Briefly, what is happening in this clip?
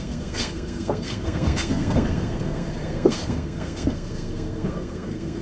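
A tram braking to a stop.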